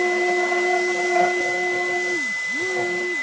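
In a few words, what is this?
orbital sander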